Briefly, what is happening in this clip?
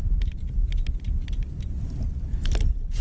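Boots crunching and crackling in snow on lake ice in a string of short, sharp steps.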